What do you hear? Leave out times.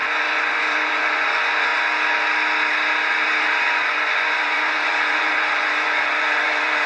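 Big Bud 400/30 tractor's diesel engine running steadily while pulling a train of scrapers, its drone holding an even pitch throughout.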